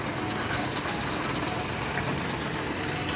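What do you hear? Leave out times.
Diesel bus engine running steadily, a low rumble with the general noise of a bus stand around it.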